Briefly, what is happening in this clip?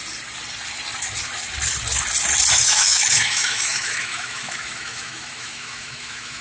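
Toy steam-locomotive train set running around its track loop.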